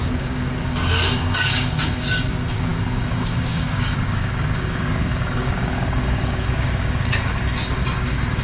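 A WD-40 aerosol can hissing in short spray bursts onto rubber exhaust hangers, about one and a half seconds in, to loosen them for removal. Under it runs a steady low hum, with a few light clicks later on.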